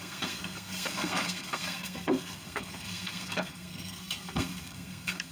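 A person getting up and moving about a small wooden room: light rustling and handling clicks with about three sharp knocks, over a steady low hum. The sound cuts off abruptly near the end.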